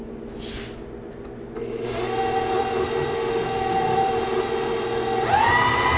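Electric stand mixer with a flat beater starts running about one and a half seconds in, mixing thick batter. Near the end it is switched to a higher speed and its motor whine rises in pitch and gets louder.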